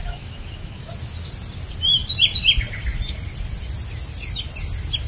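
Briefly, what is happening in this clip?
Small birds chirping in repeated quick series over a steady high insect drone.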